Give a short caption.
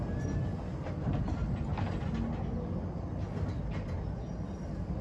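Narrow-gauge train pulling away, its wagons rolling with a steady low rumble and a few sharp clicks from the wheels and couplings.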